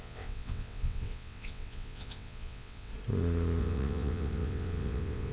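Scattered computer keyboard and mouse clicks. A little past halfway a steady low drone with an even stack of overtones sets in and holds to the end.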